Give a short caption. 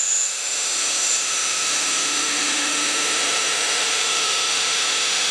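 CNC milling machine spindle running a large carbide face mill in a facing cut on aluminium: a steady whine with a hiss.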